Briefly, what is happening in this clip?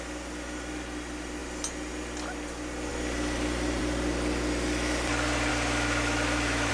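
John Deere 1025R compact tractor's three-cylinder diesel engine running steadily while powering its 260 backhoe.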